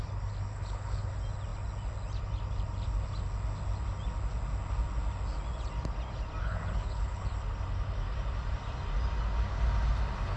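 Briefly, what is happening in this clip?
Horn of an approaching ALCo WDM 3A diesel locomotive.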